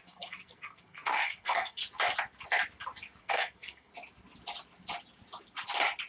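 Dogs chewing a raw chicken carcass: irregular sharp crunches and cracks of bone between wetter chewing, loudest about a second in, near three and a half seconds and near six seconds.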